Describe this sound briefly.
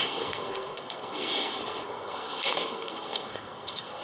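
A handful of sharp, separate metal clicks and taps from a screwdriver and the handlebar's choke lever and cable fittings as the choke cable is worked loose.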